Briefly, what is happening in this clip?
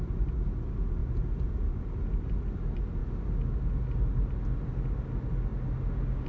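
Cabin sound of a Toyota Auris Hybrid on the road.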